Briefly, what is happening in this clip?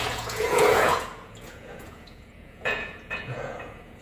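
Water splashing at a washbasin as a man rinses his face with cupped hands.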